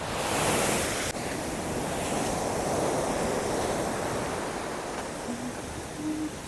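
Heavy sea surf on the shore: a wave breaks and washes in about half a second in, then the steady rush of surf swells and ebbs.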